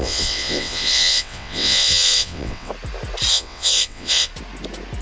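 Aerosol carburetor cleaner hissing as it is sprayed through a thin extension straw into a small generator carburetor's throat to flush its passages. Two longer sprays come first, then three short quick bursts.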